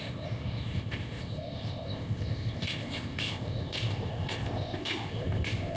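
Slide sandals slapping on a tiled floor as a man walks: a steady run of footsteps, about two a second, starting about two and a half seconds in.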